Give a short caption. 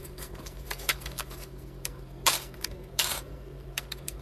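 Scattered clicks, snaps and clatter of laptop parts and hand tools as junk laptops are taken apart for scrap, with a few louder bursts.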